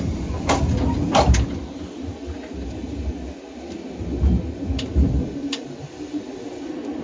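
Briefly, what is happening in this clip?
Vintage tram running on its rails: a steady low rumble with scattered clicks and knocks from the wheels and car.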